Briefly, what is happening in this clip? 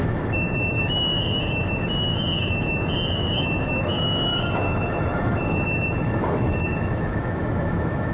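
A Fuzhou Metro Line 4 train stands at a station with its equipment humming steadily.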